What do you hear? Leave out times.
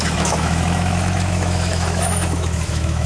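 Jeep engine running steadily at low revs as it crawls over rocks, with a few short clicks.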